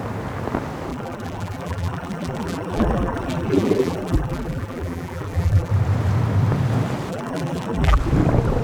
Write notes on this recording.
This is an experiment using 2 x Beyer Lavaliers, 1 Hydrophone and 1 contact mic on a half submerged rock. Recorded on a MixPre 3.